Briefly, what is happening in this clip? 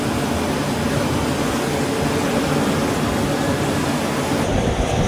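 Steady loud roar of aircraft engines on a carrier flight deck, an even noise without any clear pitch.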